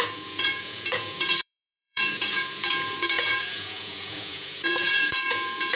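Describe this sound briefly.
A slotted metal spoon stirring and scraping frying masala in an aluminium pressure cooker, knocking against the pot again and again so that the metal rings after each knock, with a light sizzle of oil underneath.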